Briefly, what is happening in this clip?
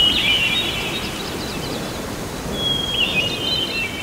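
Ambient creek-side sound.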